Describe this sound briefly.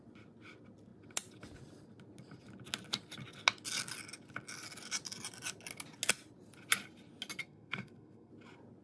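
A metal can of Spam handled on a wooden cutting board, with scattered sharp clicks and metallic knocks.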